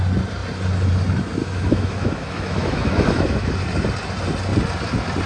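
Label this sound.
combine harvester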